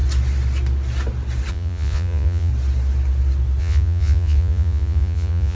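Hands working through thick natural curly hair, making soft, irregular rustles about twice a second over a steady low hum.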